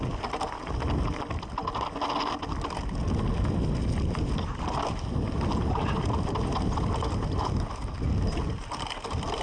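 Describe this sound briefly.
Canyon Grand Canyon CF mountain bike rolling fast downhill over loose gravel: a continuous crunch of tyres on stones, with the bike rattling and knocking over bumps and a heavy low rumble.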